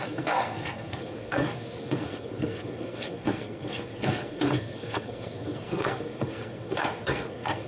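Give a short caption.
Metal spoon stirring and scraping crumbly soil in an aluminium saucepan: irregular scrapes and clinks of the spoon against the pan, with a few sharper knocks, as the lumps of soil are broken up while it dries on the heat.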